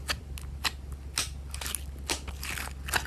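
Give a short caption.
A plastic slime tub being opened and handled, and sticky glossy slime pulled out of it: a run of sharp clicks and crackles.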